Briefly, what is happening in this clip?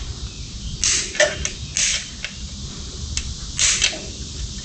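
Sharp plastic clicks and taps, about seven spread irregularly, from a hand-held RC car radio transmitter being handled and turned over.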